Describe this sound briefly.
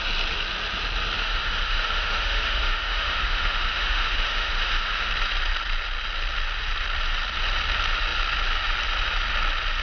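Wind rush and road noise on a helmet camera as a gravity speed trike rolls fast down an asphalt road: a loud, steady rushing with a deep rumble.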